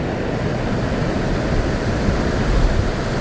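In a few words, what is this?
weir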